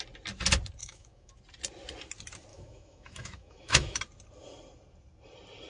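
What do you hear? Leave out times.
Key ring jangling at the ignition of a 1978 Chevrolet C10 as the key is worked.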